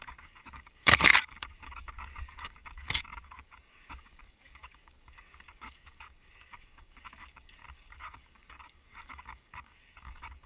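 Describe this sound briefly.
Mountain bike riding over a dirt trail, heard from a handlebar-mounted camera: steady tyre and rattle noise over a low rumble, broken by several sharp knocks as the bike hits bumps.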